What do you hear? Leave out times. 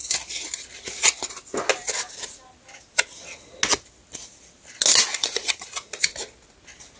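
A stack of WWE trading cards being handled, cards slid off one by one with short papery scrapes and flicks of card stock.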